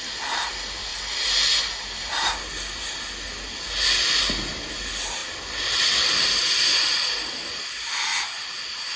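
Airbrush hissing in short spurts as the trigger is pressed and released, spraying thinned green paint in camouflage stripes. There are several spurts, the longest about five and a half seconds in.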